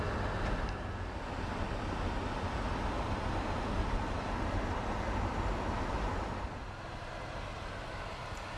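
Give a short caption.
1950 DeSoto's flathead straight-six running while the car drives along, with steady road and wind noise in the cabin.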